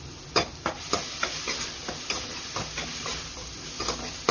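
Finely chopped onions sizzling in hot oil in a kadai while a spoon stirs them, clicking and scraping against the pan at irregular moments, the sharpest clicks about half a second in and near the end.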